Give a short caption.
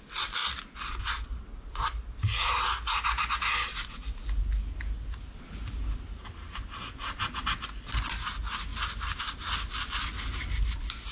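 Masking tape pulled off the roll and torn into strips, and a sponge paint roller rolling acrylic paint across a wooden panel.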